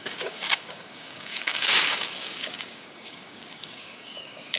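Rustling and crunching of dry leaves and forest-floor litter, loudest about two seconds in, with a few light snaps.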